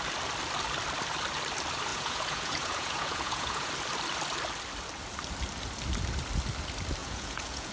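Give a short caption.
Floodwater running in a stream down a bush trail.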